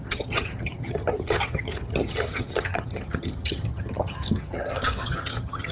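Close-up chewing and biting of a slice of alfredo pizza with a golden-brown crust: soft mouth sounds broken by many small, sharp crunches.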